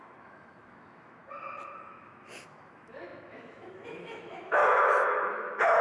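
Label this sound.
dog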